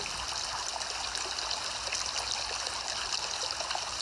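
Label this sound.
rain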